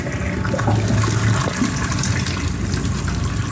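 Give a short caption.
Cooked elbow macaroni and its hot cooking water being poured from a pot into a wire-mesh strainer in a stainless steel sink.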